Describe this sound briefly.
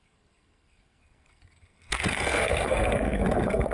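Kayak capsizing for a roll, its boat-mounted camera going under.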